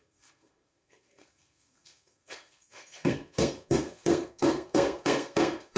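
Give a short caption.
Small hammer tapping a metal keyhole escutcheon into place on a wooden drawer front, after a few faint clicks of handling.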